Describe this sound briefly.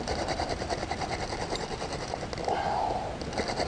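Hand-drill fire-making: a dry plant-stalk spindle twirled between the palms grinds in the notch of a wooden hearth board with a fast, rapid rasping, working to build an ember.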